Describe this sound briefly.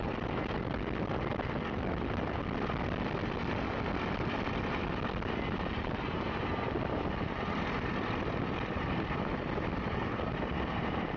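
Off-road vehicle's engine running over a gravel track with steady road and wind noise.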